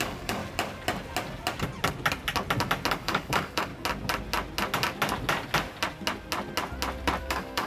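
A hammer driving nails into a wooden frame through wire mesh, with quick, evenly spaced strikes.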